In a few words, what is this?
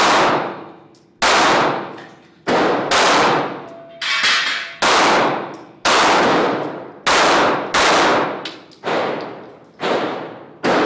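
pistol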